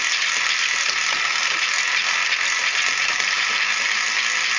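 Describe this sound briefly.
Electric bike hub motor running at speed under power, driving the chain with the chain rubbing against the frame: a steady, a little loud mechanical running noise.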